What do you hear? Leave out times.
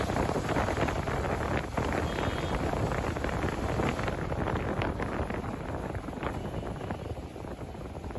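Yamaha R15 V3 motorcycle riding along, with wind buffeting the microphone over the engine.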